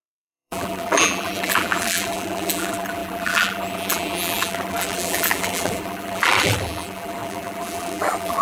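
Steel parallel bars being handled and set into a milling-machine vise: light metal clinks and taps, with one sharper metal knock about six and a half seconds in, over a faint steady hum. The sound starts after a short silence.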